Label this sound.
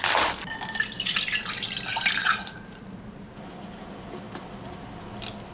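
kitchen sink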